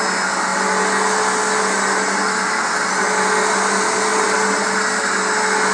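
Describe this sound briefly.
Bissell PowerForce bagged upright vacuum cleaner running steadily as it is pushed over carpet.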